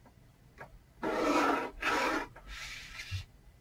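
A pencil drawn along a ruler across smooth bristol board, ruling a panel line, in two strokes about a second in, the first longer than the second.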